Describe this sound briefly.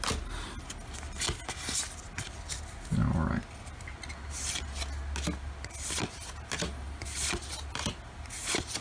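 A small stack of Pokémon trading cards is flipped through by hand, each card slid from the front of the stack to the back. This gives a run of soft, irregular clicks and sliding sounds of card stock.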